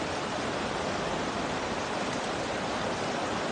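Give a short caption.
Flowing river water rushing steadily, an even hiss that holds level without breaks.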